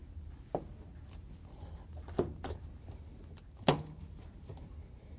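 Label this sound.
spring clamp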